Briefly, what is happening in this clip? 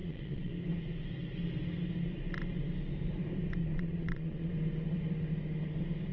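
SEAT Ibiza's engine droning steadily inside the cabin at highway speed, over tyre noise from the wet road.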